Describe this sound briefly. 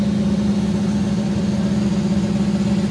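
Twin-turbo Ford Coyote 5.0 V8 in a Mustang idling steadily, a constant hum over an uneven, pulsing rumble.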